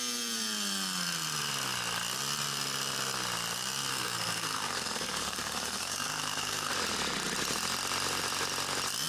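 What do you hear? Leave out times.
TSI 120 two-stroke glow engine with a Xoar 17x7 propeller, running on a bench test stand.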